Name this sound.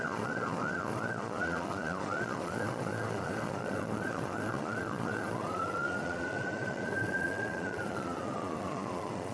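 siren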